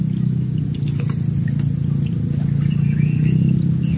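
A steady high-pitched insect drone from the riverside vegetation, over a louder steady low hum, with a few faint short chirps about three seconds in.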